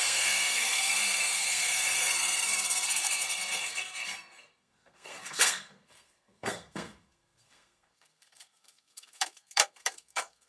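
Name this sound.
circular saw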